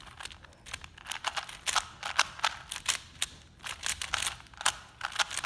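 Plastic 3x3 and 4x4 twisty puzzle cubes being turned quickly by hand: fast, irregular clicking of the layers snapping round, several turns half a second in quick runs.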